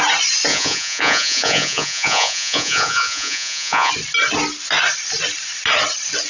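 Metal spoon stirring fresh green pigeon peas and dal in a wet masala in an aluminium pot, scraping against the pot in repeated irregular strokes, more than one a second, over a low sizzle from the pot.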